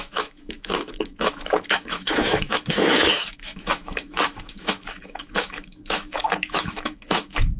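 Close-miked eating of bean sprouts from a spicy braised seafood dish: the mouthful is slurped in at the start, then chewed with many short crisp crunches, with another loud slurp about two and a half seconds in.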